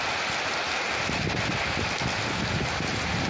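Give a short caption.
Heavy rain pouring down, a loud, even hiss.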